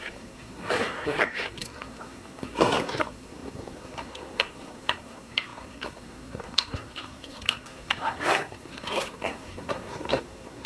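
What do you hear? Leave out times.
Close-miked biting and chewing of a braised pig ear, with many short sharp crunches and wet mouth sounds, a few louder bites standing out.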